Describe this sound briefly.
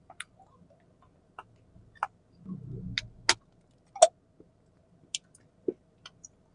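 A hand-sized wax candy (kẹo sáp) being bitten and chewed: irregular, sharp cracking clicks of the wax shell breaking, with chewing between them.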